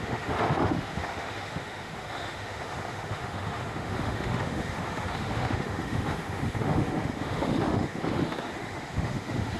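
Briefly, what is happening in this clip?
Wind buffeting the microphone in uneven gusts, over the wash of waves breaking on a sandy beach.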